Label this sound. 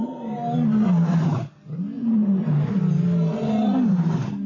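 lion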